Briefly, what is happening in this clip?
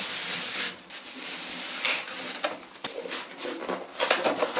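Cardboard shipping box of a micro-ATX PC case being handled and opened.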